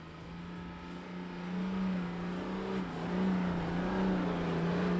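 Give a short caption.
Four-wheel-drive ute engine revving hard at full throttle in third gear up a steep sand dune, with tyres churning sand.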